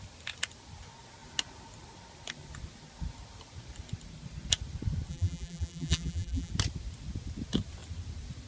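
Scattered light metal clicks, about eight in all and spaced irregularly, as snap-ring pliers work the snap ring on a tractor's PTO shaft to free the oil seal.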